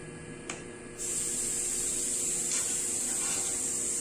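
A steady high hiss that starts suddenly about a second in, after a faint click, and cuts off suddenly about three and a half seconds later, over a faint steady hum.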